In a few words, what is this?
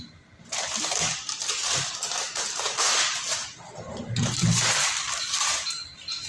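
rustling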